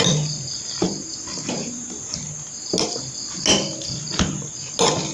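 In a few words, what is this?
fork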